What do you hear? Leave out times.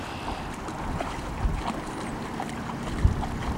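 A dog wading through a shallow creek, its legs splashing the water in a few sharp bursts, with wind rumbling on the microphone.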